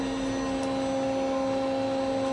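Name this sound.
CNC lathe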